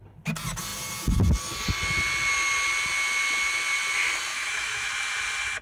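The motor drive of a Canon EOS-1 film SLR with the Power Drive Booster E1 running steadily with a high whine for about six seconds, with two brief breaks just before it stops. A heavy thump about a second in.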